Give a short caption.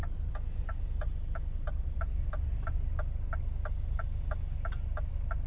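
Scania truck's diesel engine idling with a steady low rumble, heard inside the cab, while the turn indicator ticks evenly.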